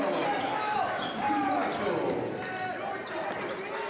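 A basketball dribbling on a gym court, among overlapping indistinct shouts and voices of players and spectators.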